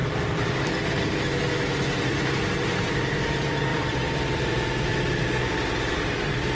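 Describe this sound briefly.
Engine of the vehicle carrying the camera, running steadily at low speed, heard through the cab.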